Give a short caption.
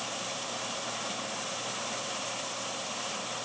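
John Deere C670 combine harvester running steadily while cutting oilseed rape: a constant low engine hum under a broad, even rush of machine noise.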